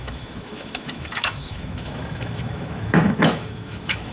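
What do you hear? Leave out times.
Metal clinks and knocks as a timing chain and camshaft sprocket are worked loose by hand on a 1.8 L QG18DE cylinder head.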